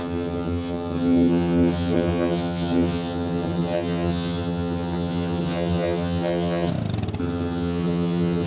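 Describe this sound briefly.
ATV engine revving and easing off again and again as it works through deep mud.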